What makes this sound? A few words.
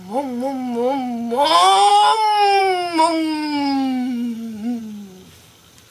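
voice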